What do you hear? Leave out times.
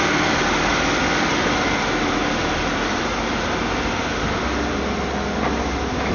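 Diesel engine of a small TMT Cửu Long dump truck, loaded with sand, running steadily as the truck drives off.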